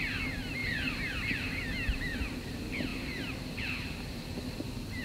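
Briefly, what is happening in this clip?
Small birds calling faintly.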